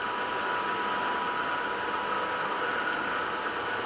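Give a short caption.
Wood lathe running steadily while a spiraling tool's toothed cutter wheel is held against the spinning wooden cane blank, cutting a spiral texture into it: a steady whine over a cutting hiss.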